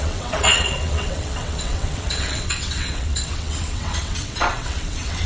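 Metal chopsticks clicking against dishes and the tray a few times, short light clinks scattered through, over a steady low hum.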